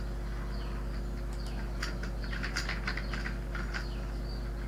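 Computer keyboard being typed on: irregular short runs of key clicks, over a steady low hum.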